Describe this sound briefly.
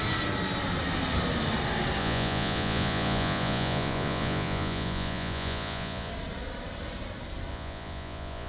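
Jet airliner passing low overhead on approach to land.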